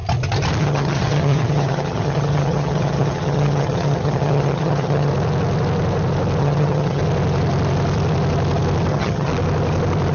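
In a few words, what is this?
car engine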